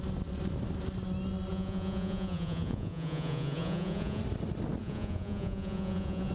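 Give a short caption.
DJI Phantom quadcopter's motors and propellers buzzing steadily in flight, heard through the camera mounted on the drone, over a rush of wind.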